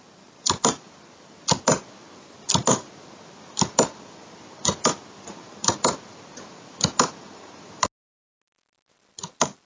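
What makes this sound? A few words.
computer mouse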